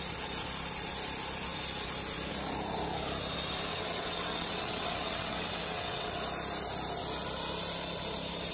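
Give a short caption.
Walk-behind petrol concrete road saw running steadily, its blade cutting into the road pavement.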